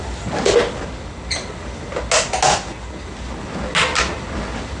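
A handful of sharp clicks and knocks, some in close pairs, from an ice cream tub being handled and its lid worked open.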